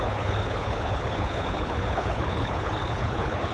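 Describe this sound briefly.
Steady rushing of a nearby creek.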